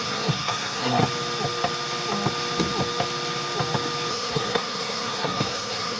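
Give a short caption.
Homemade 3D printer running a print: its stepper motors hum in steady tones.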